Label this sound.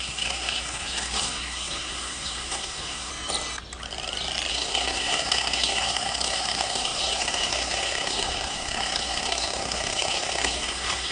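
hand mixer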